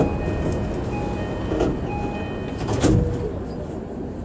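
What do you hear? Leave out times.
Door-closing chime of a JR East E233-series commuter train, repeated short high tones.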